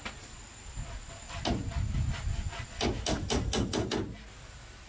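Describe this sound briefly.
Hammer driving nails into wooden railing slats, in quick runs of blows separated by short pauses.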